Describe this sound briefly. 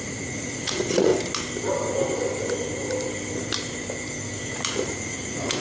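Soldering a circuit board with a soldering gun: a few sharp clicks.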